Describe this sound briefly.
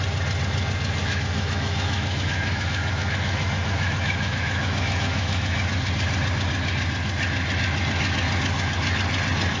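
Diesel railway locomotive engine running steadily, a low even engine note that holds the same pitch and level throughout.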